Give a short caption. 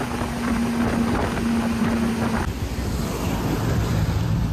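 Yamaha Enduro 115 two-stroke outboard running at speed on a speedboat, with wind and water rushing past.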